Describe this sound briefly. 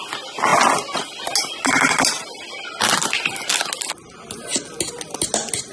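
Food packaging crinkling and rustling as it is handled and opened, in several short bursts.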